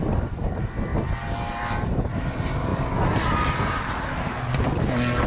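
Hillclimb race car's engine revving as it climbs past on the mountain road, its note shifting pitch several times and loudest about four and a half seconds in, over heavy wind buffeting on the microphone.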